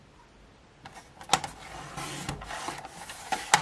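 Sliding-blade paper trimmer cutting through glitter cardstock: a scratchy scraping as the blade carriage is pushed along the rail, with a sharp click about one and a half seconds in and another near the end.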